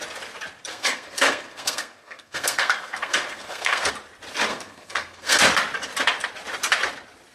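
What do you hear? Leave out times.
Stiga Play Off table hockey game in play: rods rattling and plastic players and puck clacking in quick irregular runs.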